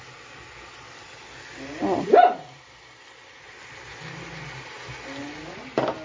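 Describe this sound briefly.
Chicken pieces frying with onion in a pot in their own fat rather than deep oil, with a steady sizzle.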